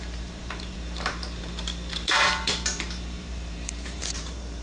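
Sharp clicks and snaps of a beer line's plastic quick-disconnect and counter-pressure filler fittings being handled, the loudest a snap with a short hiss-like tail a little over two seconds in, followed by a second click.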